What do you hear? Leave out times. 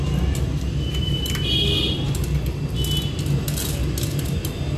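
Light clicks and rustles of green chilli seeds being picked out by hand and dropping onto a ceramic plate, over a steady low background hum.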